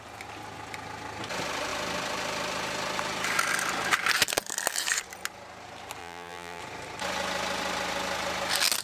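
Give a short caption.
Plastic toys cracking and crunching as a slowly rolling car tyre crushes them, in about six separate bursts of sharp snaps, with the car's engine running at low speed between them.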